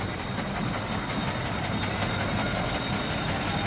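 Engine of a vintage motor bus running at a slow crawl as it passes close by: a steady, low, pulsing rumble.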